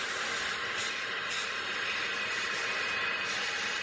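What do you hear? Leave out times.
Cubien cordless handheld car vacuum running steadily with a crevice nozzle, drawing sand out of the holes of a honeycomb car floor mat: an even rush of air and motor with no change in level.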